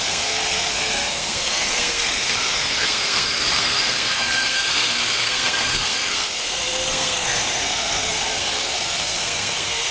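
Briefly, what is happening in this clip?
Electric angle grinder with an abrasive disc running against the steel muffler of a motorcycle exhaust pipe: a steady, loud hissing grind over the motor's whine, which wavers a little in pitch as the disc works the metal.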